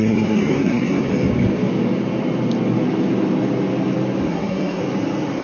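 A large group of people humming together in one long, low, steady drone of many voices, fading slowly: the humming exhalation of pranayama breathing such as bhramari (bee breath).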